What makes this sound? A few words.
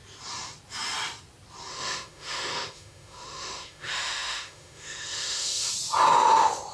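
breathing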